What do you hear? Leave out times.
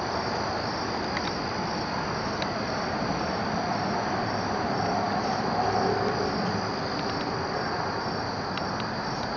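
Insects, crickets by their sound, singing in a steady high drone with a faint regular pulse, over a soft even background hiss of the woods.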